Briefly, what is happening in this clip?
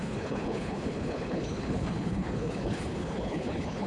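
Freight train of refrigerated boxcars rolling past close by: a steady rumble and clatter of steel wheels on the rails.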